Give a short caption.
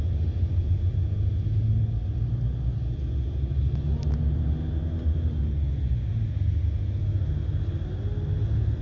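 Steady low rumble of a bus on the move, heard from inside the cabin, with faint indistinct voices beneath it.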